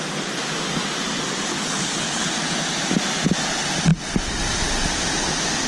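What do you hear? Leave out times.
Steady rushing of a waterfall and water running over rocks.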